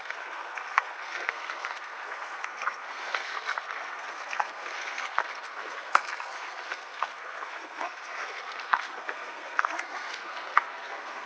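Kayak paddle working the water: a steady trickle of dripping and splashing, with sharp little splashes about once a second as the blades dip in and out.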